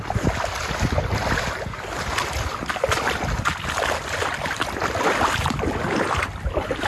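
Wind buffeting the microphone in uneven gusts, with soft, irregular knocks and rustles scattered through it.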